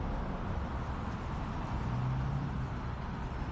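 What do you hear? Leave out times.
City road traffic: vehicles running and passing with a steady low engine rumble and tyre noise.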